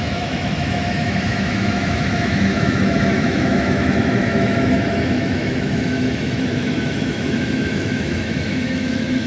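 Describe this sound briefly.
Intercity train hauled by a DB Class 101 electric locomotive rolling past.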